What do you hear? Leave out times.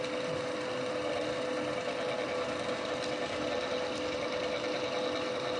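Metal lathe's motor running steadily, a constant hum with no change in speed.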